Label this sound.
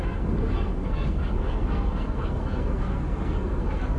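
seabird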